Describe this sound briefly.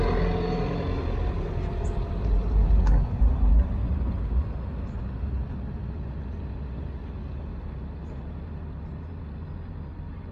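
A Nissan Navara NP300 ute towing a dual-axle caravan drives past and pulls away.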